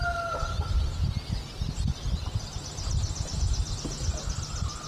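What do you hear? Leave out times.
A rooster crowing.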